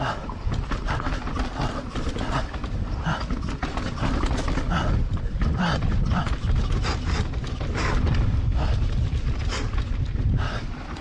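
Mountain bike descending a dry dirt singletrack: wind rumbling over the camera microphone and the tyres rolling on dirt, with a short noisy puff about every two-thirds of a second.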